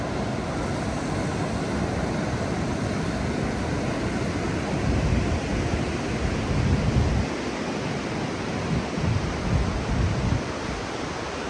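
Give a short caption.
Ocean surf breaking and rushing onto a sandy beach in a steady wash of noise.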